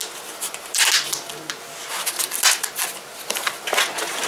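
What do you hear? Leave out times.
Handling noise from an old motorcycle seat: scattered clicks, crinkles and rustles as the torn cover and its foam backing are picked at and peeled, with a few sharp knocks from the hard plastic seat base.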